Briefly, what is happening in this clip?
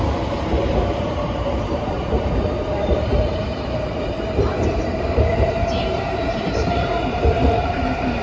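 JR 285 series Sunrise Izumo/Seto electric sleeper train pulling out of the platform close by and picking up speed, with the running noise of its cars and wheels.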